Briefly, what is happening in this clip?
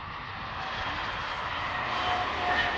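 Embraer E175 twin jet, with General Electric CF34 turbofans, landing.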